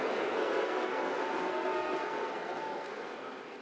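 Large arena crowd applauding and cheering, dying away over the last second or so.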